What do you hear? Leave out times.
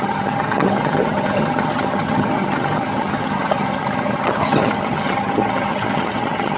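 Electric motor driving a belt-and-pulley screw extruder, running steadily as cow dung is forced through it into a log. A few sharp knocks come through over the hum.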